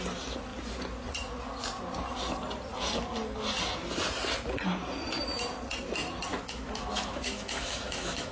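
Wooden chopsticks clicking and scraping against a porcelain rice bowl as rice is shoveled into the mouth: a run of light, sharp clicks, coming thicker in the second half.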